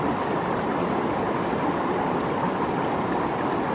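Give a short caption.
Shallow stream running over stones: a steady rush of water that steps up and down in level at a few cuts.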